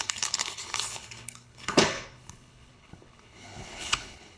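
Plastic wrapper of a freshly cut Yu-Gi-Oh! booster pack crinkling as the cards are pulled out and handled: a run of quick rustling crackles, with a sharper crackle about two seconds in and a few more near the end.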